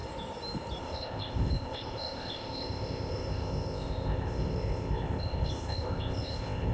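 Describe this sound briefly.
BR Class 20 diesel locomotive hauling coaches towards the listener. Its turbocharged English Electric engine runs with a steady whine over a rumble, growing louder as it nears. A bird chirps repeatedly in short runs.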